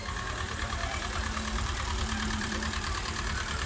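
Ursus C-330 tractor's two-cylinder diesel engine running steadily at low speed as it drives past close by, growing slightly louder as it draws near.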